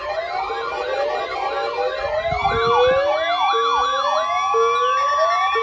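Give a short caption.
Several NOAA weather radios sounding their alert alarms together for a Required Weekly Test.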